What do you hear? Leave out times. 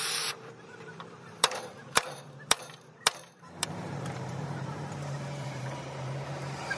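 Angle grinder grinding along a steel truck-frame channel.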